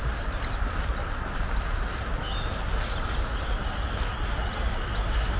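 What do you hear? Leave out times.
Footsteps walking at an even pace on a tarmac path, over a steady low outdoor rumble, with a few faint bird chirps.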